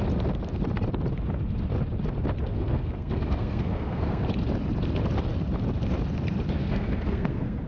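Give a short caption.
Steady wind rush buffeting the microphone of a moving scooter's camera, with the scooter's engine running underneath.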